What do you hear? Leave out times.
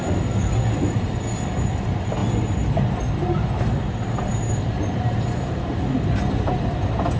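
Alishan Forest Railway narrow-gauge steam train running, heard from on board as a steady low rumble of the wheels on the track.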